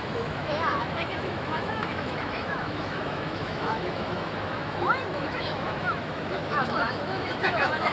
Sevilla, Provinz Sevilla, Spanien - Sevilla - Calle Campana - youth street life
In the evening in the city cenre. The sound of young people crowds in the streets walking and talking.
international city sounds - topographic field recordings and social ambiences
Sevilla, Spain, 8 October, 22:00